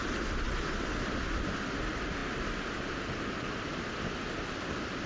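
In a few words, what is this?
river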